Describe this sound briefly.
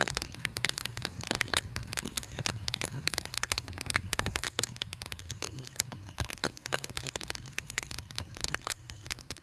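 Dense, irregular crackling and clicking over a hiss, with a faint steady high tone beneath.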